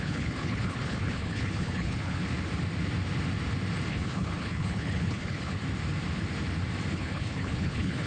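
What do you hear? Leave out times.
Steady jet airliner cabin noise while the aircraft taxis in to the terminal: an even rushing hiss over a deep rumble.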